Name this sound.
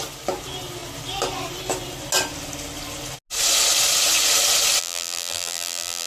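frying food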